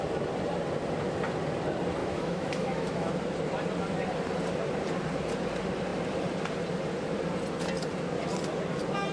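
Busy street noise: steady traffic and background voices, with a vehicle horn sounding briefly near the end.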